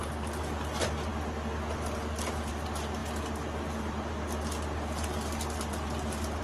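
Steady low hum and hiss of room noise, with a few faint clicks of handling, one about half a second in.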